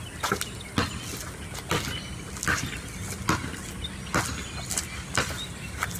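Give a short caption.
Basketball dribbled on a concrete court.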